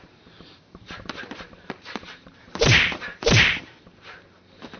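Two loud boxing-glove punches landing about half a second apart, just past the middle, each a swish sweeping down into a heavy smack, after a few lighter glove taps.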